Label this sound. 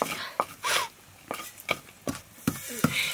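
mortar and pestle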